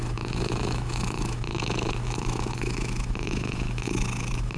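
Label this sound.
cat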